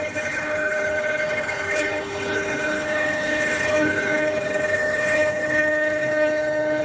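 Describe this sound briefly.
6090 CNC engraving router cutting into a wooden log turning on its rotary axis: the spindle and stepper motors give a steady whine of several held tones, some of which drop in and out as the axes move.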